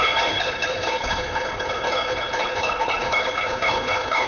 Rue Sleidan, Strasbourg, Frankreich - applause for the rescuers, doctors, nurses and others who care for those in need during the corona pandemic